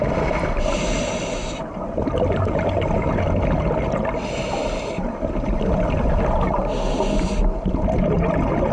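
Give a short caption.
Scuba diver breathing through a regulator underwater.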